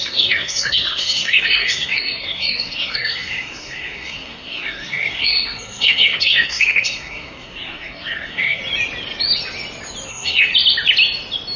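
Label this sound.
bird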